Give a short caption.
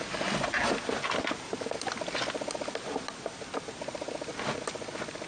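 Scattered light clicks and taps from a laptop being handled and turned around on a bench.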